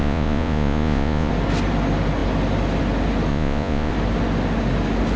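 Fire truck's diesel engine running steadily and loudly, with a constant low hum.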